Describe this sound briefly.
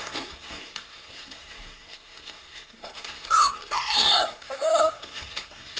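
American Staffordshire terrier puppies play-fighting, whining and yelping in short gliding cries over a scuffle of paws and bodies.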